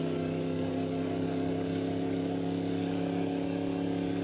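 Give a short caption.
A 2015 Yamaha R1M's crossplane-crank inline-four with an Akrapovic exhaust, running continuously.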